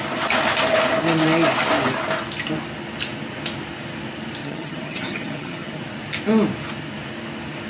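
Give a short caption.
Sipping a drink through a straw.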